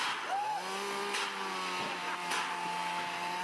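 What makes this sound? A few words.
power tool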